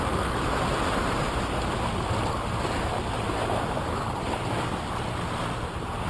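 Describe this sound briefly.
Wind buffeting the microphone and water rushing and churning along the hull of a fast-moving boat, over the steady drone of its engine.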